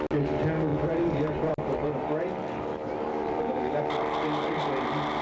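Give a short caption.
Engines of propeller planes and a Westland Wasp turbine helicopter flying past overhead in formation: a steady drone made of many pitched tones.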